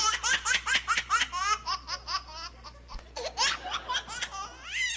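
Audience laughing hard, with quick high-pitched peals of laughter and a brief lull about three seconds in.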